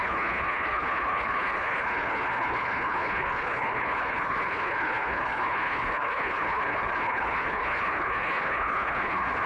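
Steady radio static on the Apollo 11 air-to-ground voice channel: an even hiss with a thin whistle near 1 kHz that wavers slightly in pitch, with no voices on the loop.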